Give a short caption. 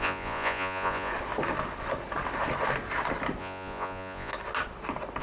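Oil-coated raw potato slices being tossed and turned by hand in a plastic bowl.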